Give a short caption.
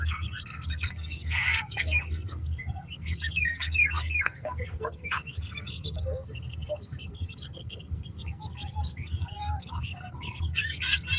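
A flock of chicks peeping, many thin, high chirps overlapping.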